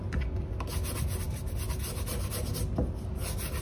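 Shoe-shine brush rubbing back and forth over a leather shoe and its sole edge in quick strokes, with one light knock about three seconds in.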